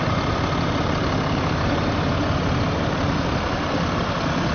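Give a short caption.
A 2019 RAM 3500's Cummins 6.7-litre inline-six turbo diesel idling steadily, heard with the hood open.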